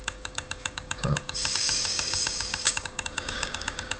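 Rapid, evenly spaced clicks at a computer, about seven a second, over a faint steady hum. A short hiss comes in the middle and ends in one sharper, louder click.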